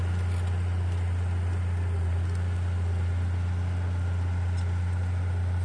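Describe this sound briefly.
Komatsu D37P bulldozer's diesel engine running under load with a steady deep drone.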